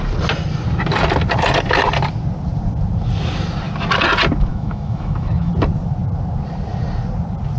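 Things being handled in a car's open cargo area: a sharp click, then a run of rattling scrapes about a second in, another clatter around four seconds in, and a faint tick near six seconds, over a low steady rumble.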